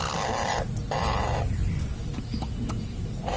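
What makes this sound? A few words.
parakeet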